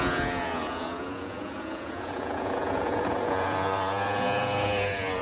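Ducati MotoGP racing motorcycle engine running at high revs, its pitch dropping about half a second in, climbing back and dropping again near the end.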